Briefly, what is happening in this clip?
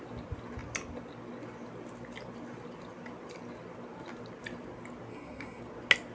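Spoon and fork clinking and scraping on a plate every so often: scattered sharp clicks.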